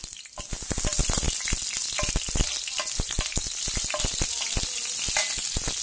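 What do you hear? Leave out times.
Chopped garlic and onions sizzling in hot oil in a pan, with a metal spoon stirring and clicking against the pan.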